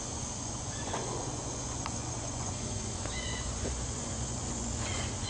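Steady high-pitched chorus of insects, with a few short chirps and a single click a little over one and a half seconds in.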